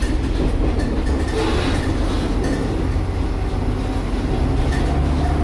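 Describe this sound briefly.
KiHa 47 diesel railcar under way, heard from inside the car: a deep, steady engine drone with the rumble of the running train and a few sharp knocks from the wheels over rail joints.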